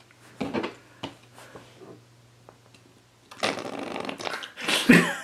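Squishy rubber Goo Goo Galaxy Goo Critter figure slurping glitter slime up through its mouth as it is squeezed and released. A few soft squishes come first, then a longer slurping suction noise starting about three and a half seconds in.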